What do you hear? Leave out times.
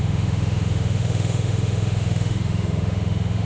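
Chery one-ton mini excavator's Briggs & Stratton 13.5 hp engine running steadily under load as the boom and bucket dig.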